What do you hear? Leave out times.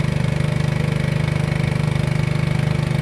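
A small engine running steadily at an even idle speed, with no change in pitch or loudness.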